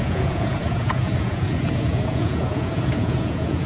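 Steady low rumble of outdoor background noise, with one faint short click about a second in.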